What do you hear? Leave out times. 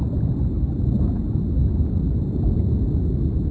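Deep underwater ambience: a steady low rumble with soft bubbling gurgles.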